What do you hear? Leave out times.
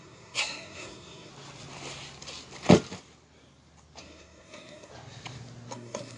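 A sharp, forceful exhale.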